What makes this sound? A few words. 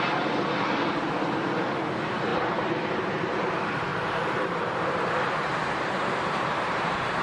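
jet airliner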